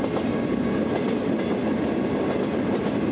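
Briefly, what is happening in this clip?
Freight train cars loaded with military equipment and containers rolling past a grade crossing: a steady rumble with wheels clattering over the rails. Faint steady high tones sit above the rumble.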